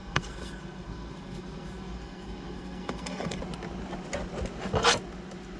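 Handling noise from a plastic RC model car being turned over in the hand: a few faint clicks and one brief scraping rustle about four and a half seconds in, over a steady low room hum.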